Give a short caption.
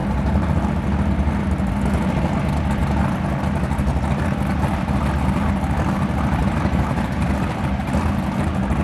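Supercharged 820-cubic-inch V8 of a 2000-horsepower 1928 Ford rat rod drag car running steadily at idle.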